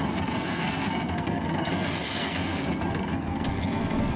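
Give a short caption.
Construction machinery engine running steadily.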